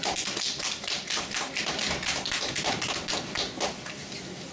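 A small audience applauding: separate hand claps, irregular and fairly dense, for about four seconds, thinning out and stopping near the end.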